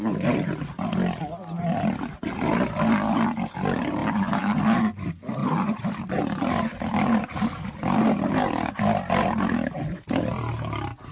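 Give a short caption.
Big cats, a lion and a tiger, roaring.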